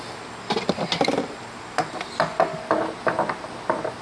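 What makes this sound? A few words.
bulkhead fitting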